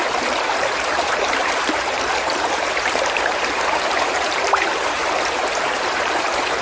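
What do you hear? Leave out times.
Small, shallow woodland brook babbling steadily over rocks and riffles.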